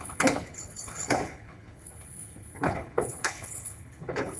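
Irregular sharp knocks and clanks, about six of them, as an elephant heaves itself up onto the bed of a lorry, its weight and chains shifting against the truck.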